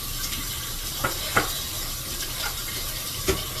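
A cooking spoon stirring water in a large pot on the stove, with a few light knocks of the spoon against the pot. The water is heating and has not yet come to a boil.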